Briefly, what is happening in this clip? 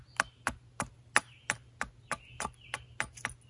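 An edge tool chopping into a wooden spoon blank.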